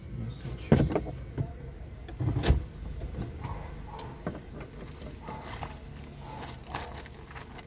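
Inside a moving or idling car: a steady low rumble of engine and road, with a sharp knock about a second in and another thud near three seconds.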